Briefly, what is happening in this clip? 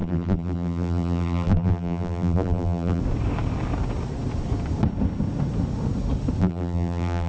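Aerial fireworks shells bursting in the distance: a dozen or more sharp booms at irregular intervals, over a steady low rumble of background noise.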